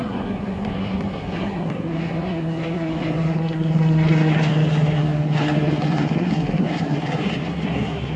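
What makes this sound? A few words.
airplane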